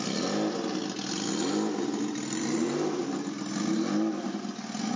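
1982 Honda CBX's inline-six engine, modified with a turbo, running at idle; its pitch rises and falls in a regular rhythm about once a second.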